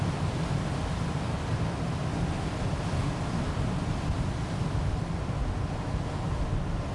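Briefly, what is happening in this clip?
Ocean surf breaking and washing onto rocks: a steady, even rush of noise, heaviest in the low end, with no single wave standing out.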